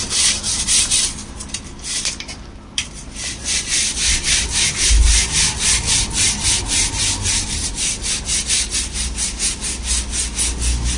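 Stiff-bristled grout brush scrubbing wet tile grout in quick back-and-forth strokes, about four a second. A few strokes and a short pause come first, then steady scrubbing to the end.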